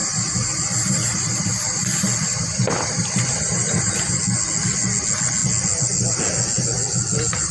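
Insects, likely crickets, chirring steadily in a high, finely pulsing band, with one sharp click about two and a half seconds in.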